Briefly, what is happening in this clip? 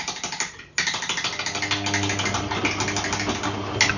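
AEG Lavamat 50435 front-loading washing machine in its rinse, the motor turning the drum so the wet laundry tumbles and sloshes in the water.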